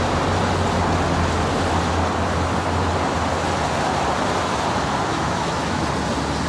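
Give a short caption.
City side-street traffic on a wet road: passing cars with tyre hiss on wet pavement over a low engine hum.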